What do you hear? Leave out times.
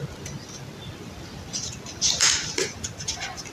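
Lined paper cut-out being handled and unfolded by hand.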